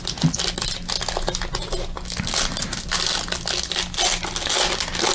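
Foil wrapper of a Panini Donruss basketball card pack crinkling and tearing as gloved hands pull it open: a quiet, continuous run of crackles.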